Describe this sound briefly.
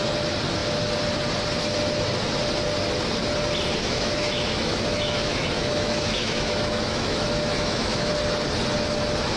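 Glass processing line machinery running steadily.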